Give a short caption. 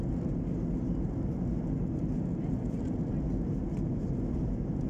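Steady low rumble of cabin noise inside a Boeing 737-800 in flight: CFM56 engine and airflow noise heard through the fuselage.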